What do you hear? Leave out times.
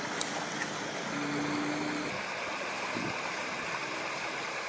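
Steady rushing of a river flowing close by.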